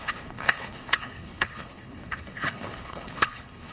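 Stone game pieces clicking down onto a wooden game board: about eight sharp clacks at uneven intervals.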